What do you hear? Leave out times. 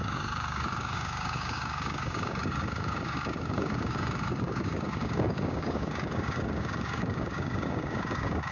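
Walk-behind motor hoe (rotary tiller) engine running steadily under load as its tines churn the soil.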